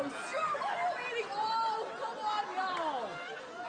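Voices without clear words: a man crying out and wailing in drawn-out, sliding tones, with other voices overlapping.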